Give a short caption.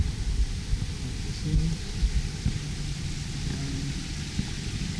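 Steady splashing of a small fountain in an indoor pond, over a low indoor rumble with occasional bumps and faint voices in the background.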